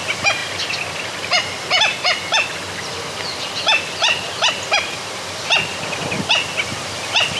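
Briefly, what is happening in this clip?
A flock of black-necked stilts calling: short, sharp, high notes in quick clusters of several, repeated over and over.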